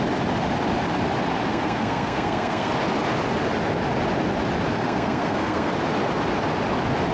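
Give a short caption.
Small waves breaking and washing up a sandy beach, with wind on the microphone, a steady rushing noise.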